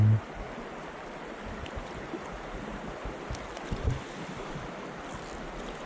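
Fast, shallow water of a spring creek rushing steadily past, with a brief knock about four seconds in.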